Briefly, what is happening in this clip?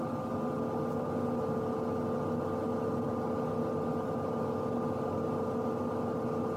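Light clicks and taps of small steel parts being handled and fitted into a lathe tailstock, over a steady background hum that carries several held tones.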